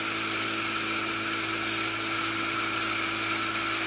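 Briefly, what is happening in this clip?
Boat motor running at a steady speed, a constant droning whine heard from aboard the moving boat.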